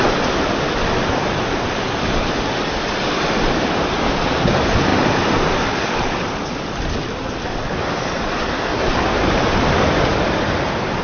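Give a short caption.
Small waves washing onto a sandy, pebbly shore.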